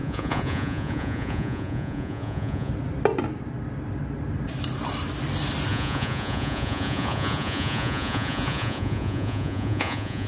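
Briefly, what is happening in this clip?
Chicken and spice masala frying in oil in a metal pot while a metal slotted spoon stirs it, with a steady sizzle.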